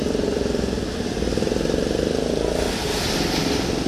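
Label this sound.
vehicle engine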